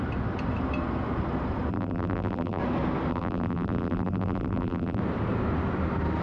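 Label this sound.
motorcycle engine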